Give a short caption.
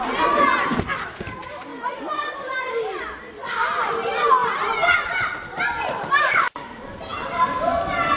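Many children's voices chattering and calling out at once in a schoolyard.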